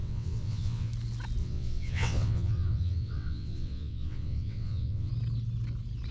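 Tabby cat purring as it is stroked: a low steady rumble that fades briefly a few times. Small birds chirp high over it.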